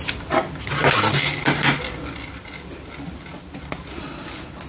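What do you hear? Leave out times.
Clattering and scraping as the Bluetooth speaker's plastic housing and circuit board are handled on a workbench mat.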